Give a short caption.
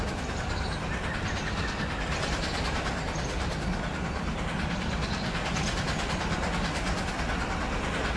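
Strasburg Rail Road No. 90, a 2-10-0 steam locomotive, and its train running.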